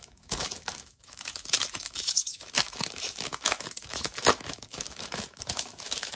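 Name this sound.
plastic wrap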